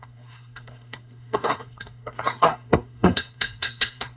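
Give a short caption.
A wire whisk clicking and clinking against a stainless steel mixing bowl of whipped soap as it is worked by hand.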